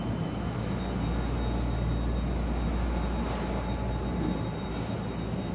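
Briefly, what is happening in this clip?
Construction-site machinery noise: a steady low rumble with a faint, steady high whine above it.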